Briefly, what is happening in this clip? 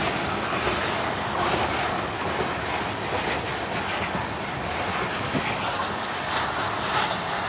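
Freight train cars rolling past close by, wheels rumbling and clattering over the rails.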